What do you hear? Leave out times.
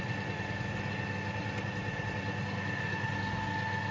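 Electric stand mixer running steadily, its motor giving a constant whine over a low hum as the beater works through creamed butter-and-sugar cake batter.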